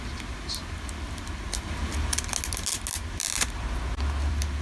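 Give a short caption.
Clear plastic photocard sleeves crinkling and rustling as cards are handled and slipped into them.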